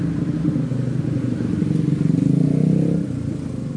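Motorcycle engine running close by in street traffic, growing louder to a peak about two to three seconds in, then dropping away.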